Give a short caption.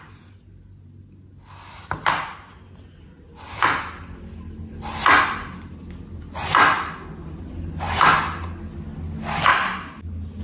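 Chef's knife slicing a long purple eggplant into rounds on a bamboo cutting board.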